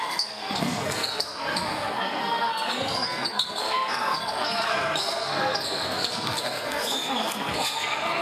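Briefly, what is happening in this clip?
Basketball dribbled on a hardwood gym floor during play, under steady chatter from spectators, all echoing in a large gym.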